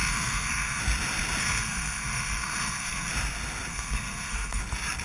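Wind rushing and buffeting over the microphone of a rider-mounted camera as the horse moves across grass at speed, a gusty rumble with a hiss over it. A single sharp click near the end.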